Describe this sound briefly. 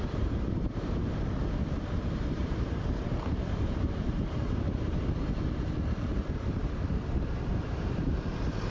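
A vehicle on the road: a steady low rumble of engine and road with wind noise over the microphone.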